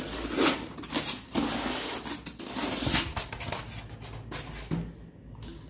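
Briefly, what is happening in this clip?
Handling noise from a heavy 12-inch subwoofer being lifted and turned in its white foam packing inserts: foam rubbing and scraping against the speaker's frame, with irregular knocks and rustles.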